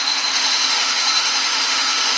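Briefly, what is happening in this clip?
Metal lathe running steadily, taking a light cleanup cut on brass bar stock: an even motor and gear whine over a hiss.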